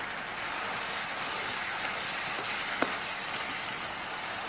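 Creamy buttermilk chicken sauce sizzling and bubbling steadily in a hot pan, with a faint click about two and a half seconds in.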